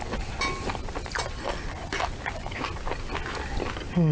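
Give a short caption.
Close-miked chewing and crunching of food, full of small wet mouth clicks.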